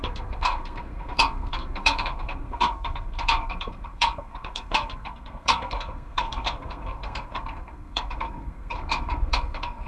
Composite 4 contact microphones recording of a street light pole with some loose wires tumbling polyrhythmically inside. During stronger gushes of wind, the pole is vibrating more and the wires inside begin screeching loudly.